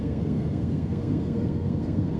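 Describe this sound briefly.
Steady cabin noise inside an Airbus A320-232: the engines and airflow make an even rumble with a steady hum running through it, unchanging throughout.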